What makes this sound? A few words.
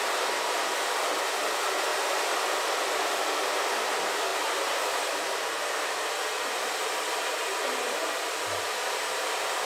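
hair dryer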